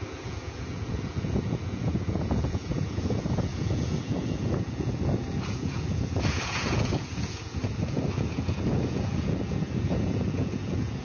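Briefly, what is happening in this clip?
Wind buffeting the microphone over the running diesel engine of a Volvo EC350DL excavator.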